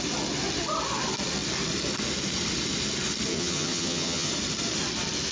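Meat sizzling on a hot tabletop barbecue grill plate, a steady hiss. Two sharp clicks come about one and one and a half seconds in, from metal tongs against the grill.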